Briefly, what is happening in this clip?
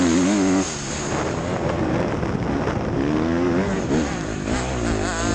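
KTM 450 motocross bike's four-stroke single-cylinder engine run hard by its rider on sand, its pitch rising and falling constantly with the throttle.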